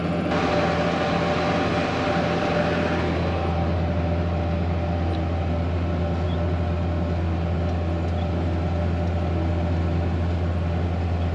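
Steady drone of a Buhler Versatile diesel tractor working in the field, pulling a harrow packer. The low hum grows stronger about two and a half seconds in, while a hiss in the higher range fades.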